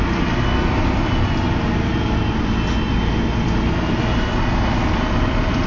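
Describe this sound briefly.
Mercedes-Benz O405GN articulated bus driving, heard from inside the passenger cabin: its six-cylinder OM 447h diesel engine runs steadily under road noise.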